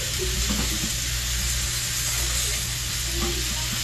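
Food sizzling in a frying pan on the stove: a steady, even hiss.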